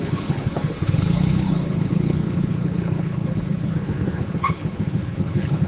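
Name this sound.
engine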